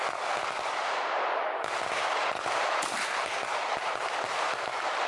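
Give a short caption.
Pistol test shots fired over a chronograph for an ammunition velocity check: several sharp cracks with echoes, over a dense crackle.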